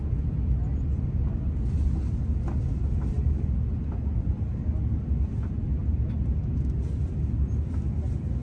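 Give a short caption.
Steady low rumble of an Airbus A330 cabin in flight during the descent, heard from a passenger seat.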